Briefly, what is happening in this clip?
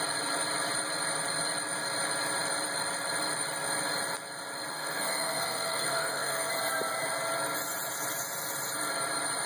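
Grizzly CNC lathe running a finish cut on a small locomotive wheel: the spindle turns steadily and the tool cuts the tread profile, a continuous machine whine with several steady tones over a noisy hiss.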